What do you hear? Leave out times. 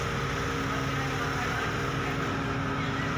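Steady, even drone of engines running on a ferry's enclosed vehicle deck.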